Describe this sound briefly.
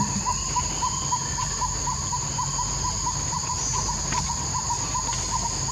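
Steady high insect chorus of forest crickets or cicadas.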